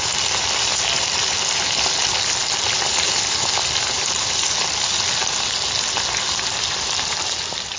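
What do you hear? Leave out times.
Chicken leg pieces sizzling as they fry in a metal pan over a wood fire, a steady hiss.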